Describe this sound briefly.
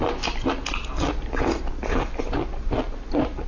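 A person biting and chewing pieces of bamboo shoot, a dense run of crisp crunches throughout.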